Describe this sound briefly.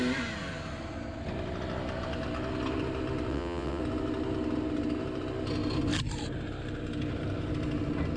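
Two-stroke chainsaw cutting through a felled tree trunk, running at high revs with the pitch sagging and recovering as the chain bites into the wood. It eases off a few times.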